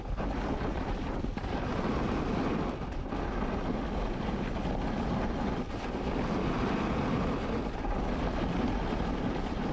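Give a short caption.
Wind rushing over the low, leg-mounted action-camera microphone while a snowboard slides and scrapes across packed, groomed snow. The noise stays loud, rising and falling with brief dips as the board turns.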